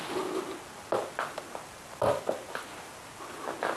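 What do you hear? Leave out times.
Mostly quiet, with a few faint clicks and knocks.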